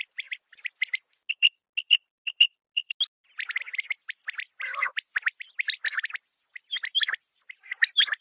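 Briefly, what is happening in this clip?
Quail calling: rapid, irregular clusters of short, high chirping notes, broken by brief silent gaps.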